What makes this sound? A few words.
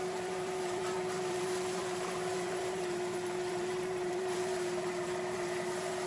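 boat machinery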